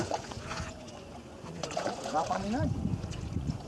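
People talking in the background, their voices indistinct.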